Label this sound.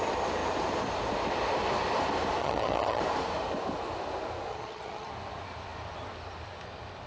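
diesel locomotive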